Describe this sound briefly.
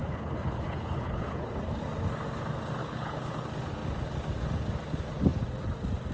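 Volvo FH4 500's 13-litre straight-six diesel idling steadily.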